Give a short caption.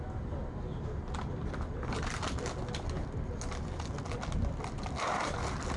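Plastic packaging crinkling and rustling as it is handled and opened by hand.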